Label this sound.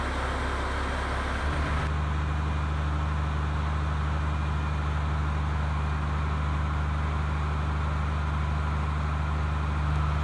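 fire truck engine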